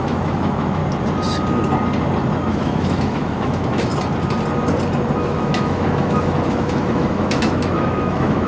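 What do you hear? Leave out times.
Komatsu PC228LC-8 excavator's diesel engine running steadily as it digs.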